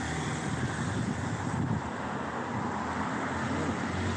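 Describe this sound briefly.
Road traffic on a wide multi-lane road.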